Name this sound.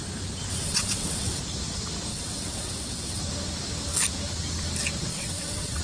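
clicks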